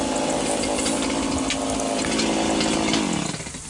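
Small Stihl chainsaw engine running steadily and faintly at idle. About three and a half seconds in, its pitch drops and it dies away as the engine winds down and stops.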